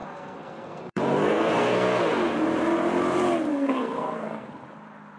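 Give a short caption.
Ferrari and Maserati sports-car engines revving hard, pitch rising and falling repeatedly, while the cars are spun and drifted on asphalt, with tyre squeal. It comes in three separate runs.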